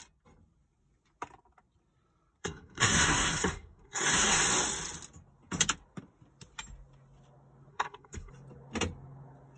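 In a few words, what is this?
electric ratchet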